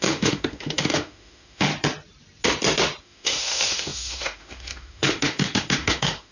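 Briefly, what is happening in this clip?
Cardboard box and clear plastic blister packaging being handled and opened: tearing, crinkling and rattling in short bursts, some as rapid runs of clicks.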